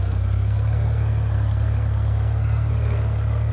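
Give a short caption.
1944 Willys Jeep's four-cylinder Go Devil engine running steadily as the jeep crawls up a rocky dirt trail.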